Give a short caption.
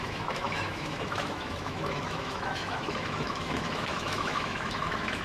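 Tap water running into a stainless-steel sink while boiled udon noodles are rinsed and rubbed by hand in it, with splashing.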